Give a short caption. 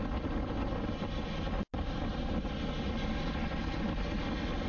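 Motorcycle's inline-four engine running steadily at cruise.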